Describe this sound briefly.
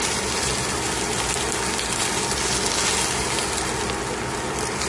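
Mackerel fillets sizzling and crackling on aluminium foil in a hot pan, with a few clicks of tongs and a wooden spatula as they are turned.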